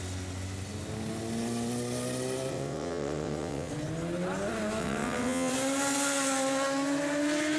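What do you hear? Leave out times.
Sport motorcycles accelerating hard one after another. Each engine's pitch climbs steeply and drops back at every gear change.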